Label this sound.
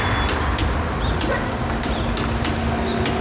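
road traffic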